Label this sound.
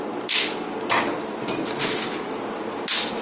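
asparagus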